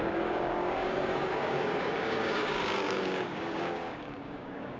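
A pack of race trucks' engines running hard together on a short oval track, several engine notes overlapping and rising in pitch. The sound drops off after about three and a half seconds as the pack moves away.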